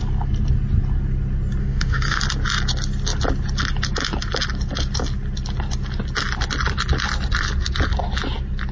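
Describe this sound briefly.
A cat eating from a ceramic bowl.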